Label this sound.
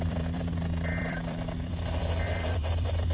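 weather radio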